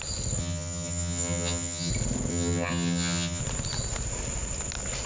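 Insects, crickets or cicadas, giving one steady high-pitched continuous trill, with a few faint clicks scattered through it.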